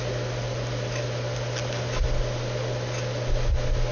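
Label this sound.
petri dish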